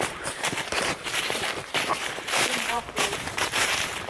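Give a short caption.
Footsteps of people walking through dry fallen leaves, the leaf litter crunching and rustling with each step at a steady walking pace.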